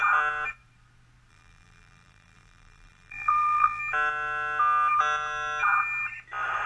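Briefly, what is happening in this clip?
A U.S. Robotics 56K Faxmodem's speaker playing the dial-up handshake.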